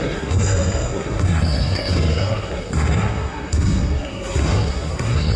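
Basketball being dribbled on a hard indoor court, a low bounce about every 0.8 s, with short high squeaks of sneakers on the floor.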